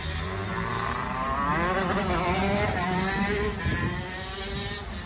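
Racing go-kart engines revving hard, their pitch rising and falling repeatedly as the karts slide through tight spins.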